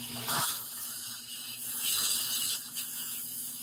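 Trigger spray bottle spritzing cleaner: one short, sharp hissing squirt about half a second in, and a longer, softer spray around two seconds in.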